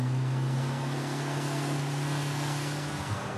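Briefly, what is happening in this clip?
Yamaha outboard motor pushing a small boat.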